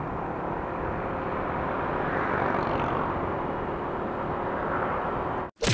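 Steady rushing wind and engine drone of a Yamaha NMAX scooter being ridden. Near the end the sound cuts off abruptly, and a brief loud burst follows.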